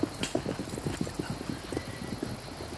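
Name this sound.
horse hooves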